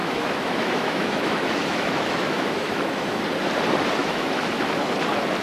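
Whitewater rapids on an artificial slalom course, a steady rush of churning water.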